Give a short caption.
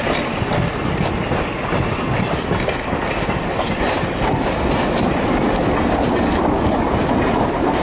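Passenger train cars rolling past on the track: a steady rumble of steel wheels on rail.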